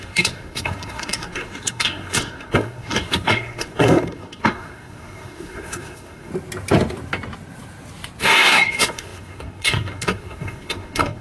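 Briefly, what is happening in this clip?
Steel socket tools clinking and rattling as a torque wrench, socket and extension are handled and set on a brake caliper bolt: many short sharp clicks.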